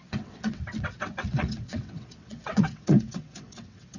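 Chickens pecking and stepping at cat food on a floor: scattered light taps and clicks, with one louder short sound about three seconds in.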